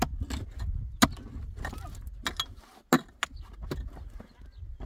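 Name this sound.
hand tool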